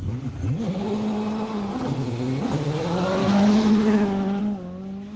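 Rally car speeding past on a gravel stage, engine revving with its pitch stepping up and down through the gears. It is loudest as it passes close about three and a half seconds in, with a rush of tyre and gravel noise, then its pitch falls as it pulls away.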